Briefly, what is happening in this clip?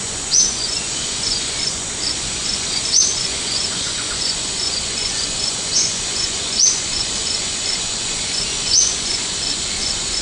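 Insect chorus.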